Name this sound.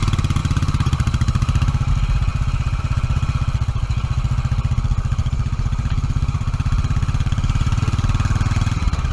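motorcycle engine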